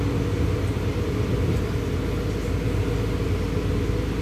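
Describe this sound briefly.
Cabin noise inside a LiAZ-6213.65 articulated city bus on the move: a steady low engine and road rumble.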